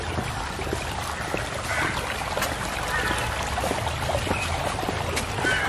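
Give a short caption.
Water running steadily in a roadside channel.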